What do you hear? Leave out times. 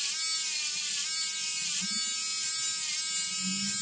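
Electric shaver running steadily as it is drawn over a shaved scalp.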